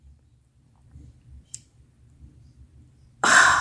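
A woman's sigh: a single breathy exhale of about half a second near the end, after a few seconds of near silence broken by one faint click.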